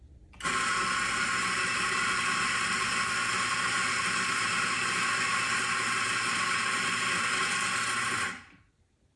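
Eureka Mignon Specialita flat-burr espresso grinder grinding coffee beans on its timer: a steady motor whine over the hiss of the beans being ground. It starts about half a second in and cuts off sharply near the end.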